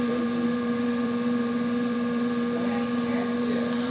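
Steady electrical hum of a few constant pitches, with an even hiss over it.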